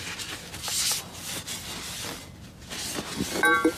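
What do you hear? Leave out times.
A shop rag rubbing over a steel suspension bracket in short wiping strokes.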